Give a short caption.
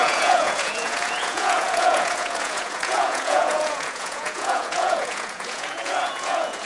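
Concert audience applauding, with voices calling out over the clapping; the sound gradually fades out.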